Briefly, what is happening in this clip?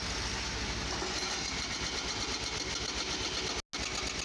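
Hydraulic breaker on a Caterpillar 336D excavator hammering limestone in rapid, continuous blows, over the steady running of the excavators' diesel engines.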